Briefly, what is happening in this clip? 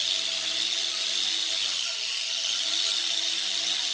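Electric random orbital sander switched on and sanding the bare metal table of a 1930s drill press, its motor tone dipping several times as it is pressed into the work and rising again as the pressure eases.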